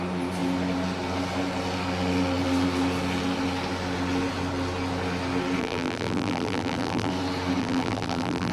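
Portable thermal fogging machine running with a steady engine drone as it blows out a cloud of insecticide fog.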